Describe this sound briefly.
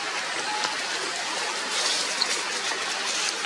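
Steady rain falling through forest leaves.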